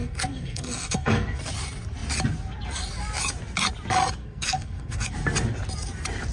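Metal trowel scraping and smoothing wet cement around the rim of a pot mould, in short irregular strokes, the loudest about three and a half seconds in.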